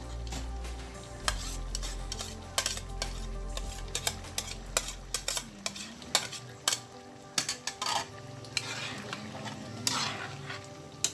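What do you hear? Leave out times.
Spatula scraping and clacking against a metal wok as chicken stew is stirred, over the sizzle and bubbling of the simmering sauce.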